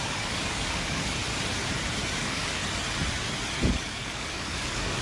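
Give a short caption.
Heavy rain in a windstorm: a loud, steady rush of rain and gusting wind.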